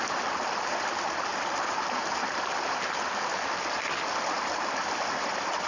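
A rocky burn rushing steadily over stones and small cascades, with a sharp click near the end.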